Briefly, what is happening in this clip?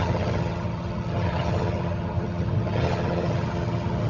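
Massey Ferguson 7495 tractor running under load while pulling a New Holland BB940 large square baler.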